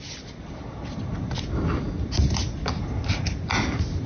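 Mostly near silence, broken by faint handling of small cardstock pieces and a few sharp clicks and taps, two in the second half and one near the end.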